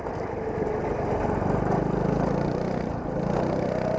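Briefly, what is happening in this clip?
Go-kart engine running under way, its pitch rising and falling again and again as the throttle is opened and eased.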